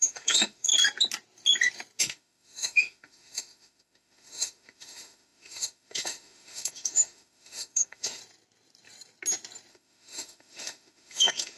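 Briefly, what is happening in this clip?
Restored antique auger bit in a hand brace boring into a wooden block: irregular squeaks, creaks and crackles as the bit cuts and the chips break away, in spells with short pauses between turns.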